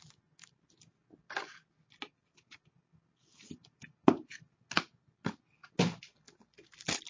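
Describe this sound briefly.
Trading card being handled in plastic: scattered soft clicks and rustles.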